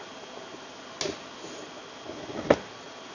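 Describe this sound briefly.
Stepper motor driving a Sherline rotary table: a few soft clicks.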